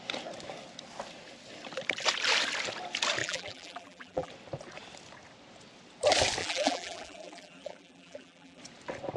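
Water splashing and sloshing as a hooked peacock bass thrashes at the bank while being landed, with scattered knocks and a louder rush of noise a little past the middle.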